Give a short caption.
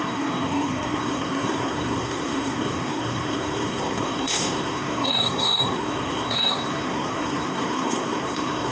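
Egg-and-potato kababs frying in hot oil: a steady sizzle with scattered small pops.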